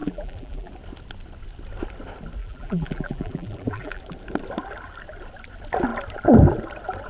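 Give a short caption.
Muffled underwater sound of a snorkeler moving through the water, with a few sharp knocks and thumps.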